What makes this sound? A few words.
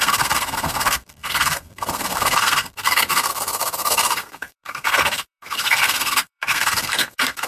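hand file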